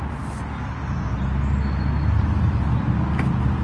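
A motor vehicle engine running nearby, a steady low rumble that grows louder about a second in. A light click of plastic grill parts being handled comes about three and a half seconds in.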